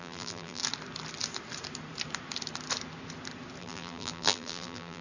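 Small plastic bag of sequins crinkling as fingers work it open, a run of irregular light crackles with one louder crackle near the end.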